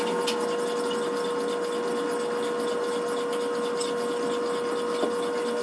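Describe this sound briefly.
A Chosera 3000-grit stone in a guided sharpening jig sliding in sweeping strokes along a fish cleaver's edge, giving a soft, smooth rub under a steady hum. The smoothness shows the edge is nearly finished at this grit.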